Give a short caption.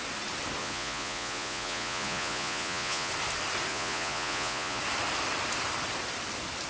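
Steady rain falling, with wind gusting through the tall trees as a hurricane approaches.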